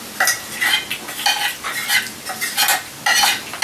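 Two cats eating from ceramic dishes: irregular short clinks and scrapes of teeth and tongues against the plates, two or three a second, with chewing.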